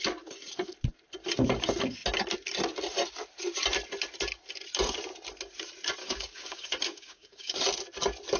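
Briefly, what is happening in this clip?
Metal parts of a rusty pressed-steel Tonka toy bulldozer clinking, knocking and scraping as they are handled and pried apart by hand during disassembly. It is a long run of irregular clicks and knocks.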